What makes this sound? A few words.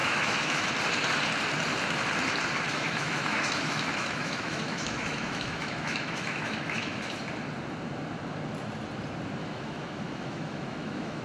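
applause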